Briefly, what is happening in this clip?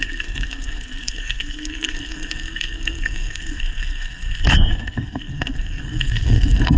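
Muffled underwater sound of a freediver swimming along a reef with a speargun: a low churning rumble of water moving past the camera housing, with scattered clicks.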